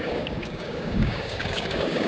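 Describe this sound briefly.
Shallow seawater sloshing and lapping around rocks.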